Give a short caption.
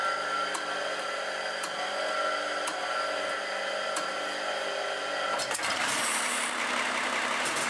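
Large multi-cylinder diesel engine being started.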